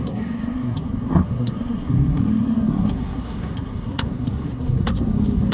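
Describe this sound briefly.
Car engine heard from inside the cabin, running slowly with a steady hum.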